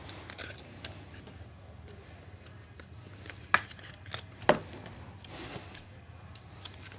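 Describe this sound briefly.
Trading-card pack wrappers tearing and crinkling as basketball card packs are opened, with scattered light clicks and taps from handling.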